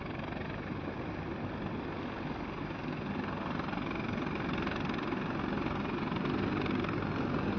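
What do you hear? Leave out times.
MH-53E Sea Dragon helicopters, their three T64 turboshaft engines and seven-blade main rotors, making a steady heavy drone that grows louder as they come closer.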